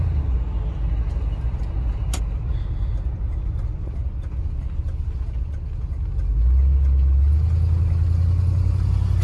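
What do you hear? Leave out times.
Ford 390 V8 of a 1974 Ford F250 running while the truck is driven, heard from inside the cab.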